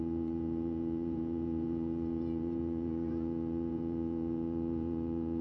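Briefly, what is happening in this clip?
Boeing 737-800's CFM56-7B jet engines heard from inside the cabin, running at steady power: a constant drone made of several strong held tones over a low rumble.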